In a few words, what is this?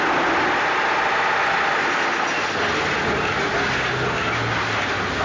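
block machine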